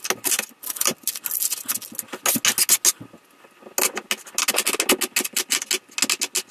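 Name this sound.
knife chopping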